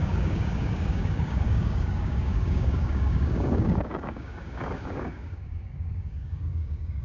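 Low, steady rumble of a vehicle, loud for about four seconds and then dropping to a quieter rumble.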